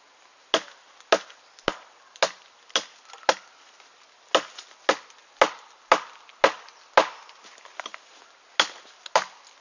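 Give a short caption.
TOPS Tom Brown Tracker knife chopping into a dead log.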